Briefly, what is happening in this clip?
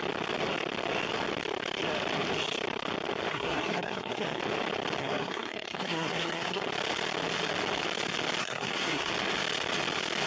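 Tornado-driven rain and wind lashing a moving car, heard from inside.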